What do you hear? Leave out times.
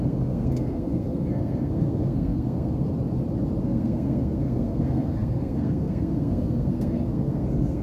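Steady cabin noise of a Boeing 737 airliner in flight, heard from a window seat over the wing: an even, low rumble of the jet engines and rushing air, with a low hum underneath.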